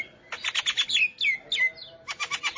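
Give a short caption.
Javan myna singing. A few soft warbled notes come first.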